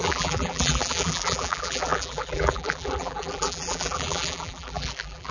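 Two dogs, a golden retriever and a long-haired tricolour dog, play-fighting: panting, with paws scuffling on gravel.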